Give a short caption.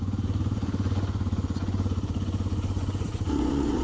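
Kawasaki KLX dirt bike's single-cylinder four-stroke engine running on the trail, heard from the handlebars, its pitch rising and falling as the throttle is worked.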